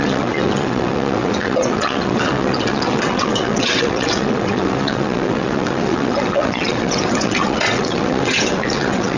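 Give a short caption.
Melted candle wax being scooped from a pot and poured into an aluminum pouring pitcher with a metal utensil: liquid splashing and dripping, broken by scattered sharp taps of metal on metal.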